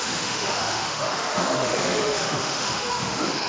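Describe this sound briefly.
Electric 1/10-scale RC buggies with 17.5-turn brushless motors racing on an indoor carpet track: high motor whines rising and falling as they accelerate and brake, over a steady hiss of tyres and hall noise.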